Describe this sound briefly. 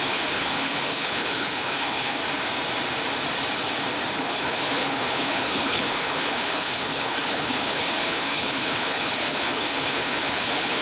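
AH-64D Apache attack helicopters running on the ground, their twin turboshaft engines and rotors making a loud, steady noise.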